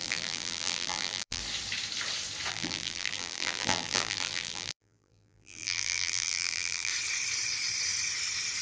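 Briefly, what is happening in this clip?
A steady hiss with faint clicks and scrapes, broken by several abrupt cuts.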